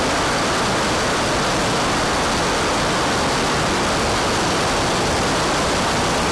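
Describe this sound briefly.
Turbine-powered RC jet in flight, heard from a camera mounted on the airframe: a loud, steady rush of turbine and airflow noise.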